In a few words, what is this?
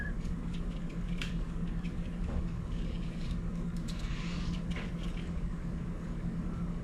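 kitten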